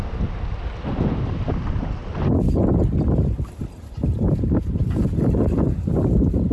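Strong wind buffeting the microphone over choppy open water, a steady low rumble that turns louder and gustier after a sudden change about two and a half seconds in.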